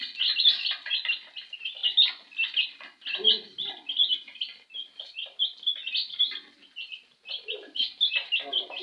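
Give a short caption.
A small group of young domestic chicks peeping without pause, many short high cheeps overlapping one another.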